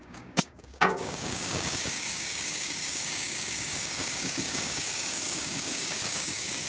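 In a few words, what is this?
spray gun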